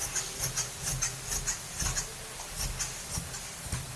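Large tailoring scissors cutting through a blouse piece and its lining, with faint repeated snips at about two to three a second as the blades close through the cloth.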